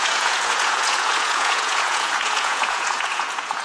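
Congregation applauding faintly, dying away toward the end.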